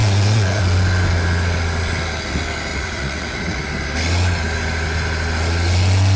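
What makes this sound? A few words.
truck engine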